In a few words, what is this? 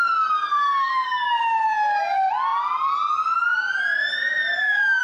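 police siren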